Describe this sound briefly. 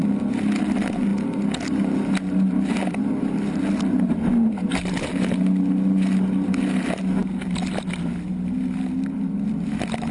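Sea-Doo RXT-X jet ski engine running under way, its pitch wavering up and down with the throttle, with water and wind rushing against the microphone.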